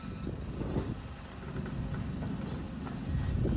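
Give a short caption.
Tracked demolition excavator running while its attachment breaks up a concrete floor slab.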